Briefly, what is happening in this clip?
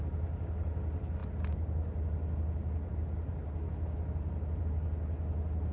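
Fishing boat's engine running at a steady idle: a constant low hum.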